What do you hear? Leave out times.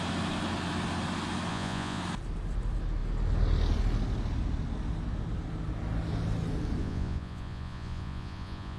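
Diesel engines of snow-clearing machinery running, with road traffic.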